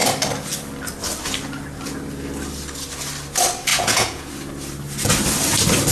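Gear being handled and unpacked from a cardboard box. There are a few light clicks, a sharp knock about three and a half seconds in, and cardboard rustling and knocking near the end, over a steady low hum.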